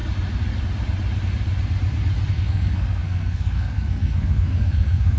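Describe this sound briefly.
Approaching CSX freight train's three diesel locomotives: a steady low rumble that slowly grows louder as they come closer.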